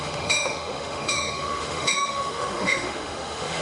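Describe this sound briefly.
Metra MP36PH-3S diesel locomotive passing close, its engine drone fading as it goes by.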